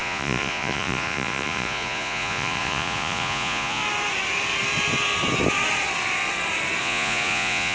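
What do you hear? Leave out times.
Small DJI quadcopter drone hovering close by, its propellers giving a steady multi-pitched whine that wavers slightly as it holds position.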